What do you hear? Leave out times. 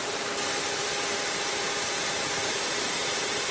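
DeWalt Multicutter dry-cut metal chop saw running and cutting a slot into a metal part held in a vise, with a steady high whine.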